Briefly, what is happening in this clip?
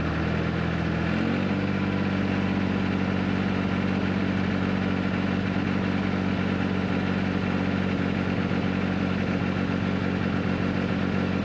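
1974 John Deere 350B crawler dozer's diesel engine running steadily.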